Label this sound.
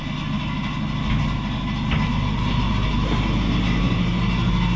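machinery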